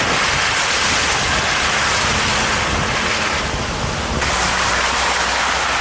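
Wind rushing over a camera microphone held outside a moving motorhome, mixed with its tyres running through wet mud and puddles on a dirt road, and a low engine rumble beneath.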